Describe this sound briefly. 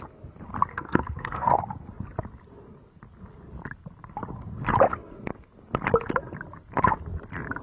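Sea water splashing and gurgling in irregular bursts and swells.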